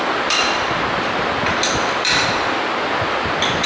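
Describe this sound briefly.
Light metallic clicks and clinks of a spanner on the tie-rod nuts and top cap of a steel permeameter mould as the cap is tightened down: a dozen or so irregular ticks.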